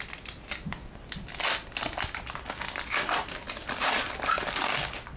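Foil wrapper of a hockey card pack crinkling and crackling in the hands as the pack is opened and the cards slid out, in short irregular crackles, the loudest just under two seconds in.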